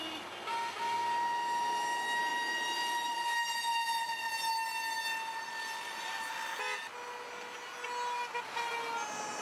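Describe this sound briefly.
Passing vehicles sounding their horns one after another, truck air horns among them.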